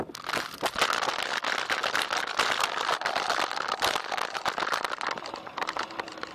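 Loud rattling and rushing noise of a bicycle ride picked up by a camera carried on the moving bike, full of sharp clicks and knocks, easing a little near the end.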